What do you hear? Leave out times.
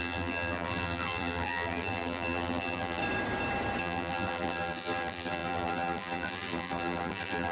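EMD NW2 switcher's V12 diesel engine running as the locomotive rolls slowly past close by.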